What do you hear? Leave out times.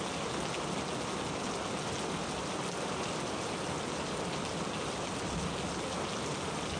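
Steady rain hiss, even and unbroken, with a fine patter of drops.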